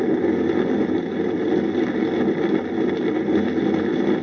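A steady low rumble of wind and a bushfire burning across a grassy, wooded hillside.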